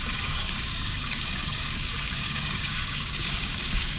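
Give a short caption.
Steady trickle of water with a low rumble underneath.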